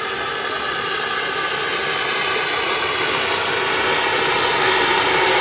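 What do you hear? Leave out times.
Turbine engine and rotor of a radio-controlled scale Mi-24 Hind helicopter running: a steady whine over rushing rotor noise.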